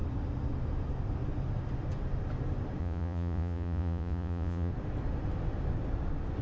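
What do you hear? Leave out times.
Steady low rumble inside the cab of a 2010 Ford E-350 box truck on the move, engine and road noise together.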